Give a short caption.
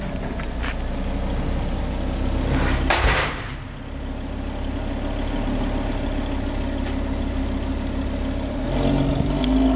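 Lamborghini Gallardo LP560-4's 5.2-litre V10 engine running.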